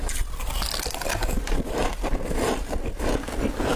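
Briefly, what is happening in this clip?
Close-miked crunching of shaved ice, with dense crackling bites and chewing throughout, and a metal spoon scraping through the ice in a glass dish.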